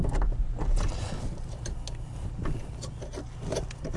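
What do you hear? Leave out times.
Scattered small metal clicks and scrapes as a screwdriver pries at the steel retaining clip on the brake pedal pushrod, over a steady low rumble.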